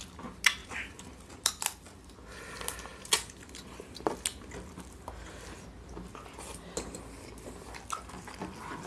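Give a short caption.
Close-up eating sounds: wet chewing and lip smacks from two people eating rice and curry with their hands, with irregular sharp clicks and occasional taps of fingers against the plates.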